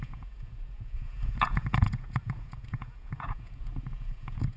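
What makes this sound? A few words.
skis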